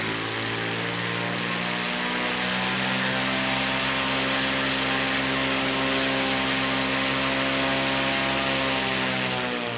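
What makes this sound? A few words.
aircraft engine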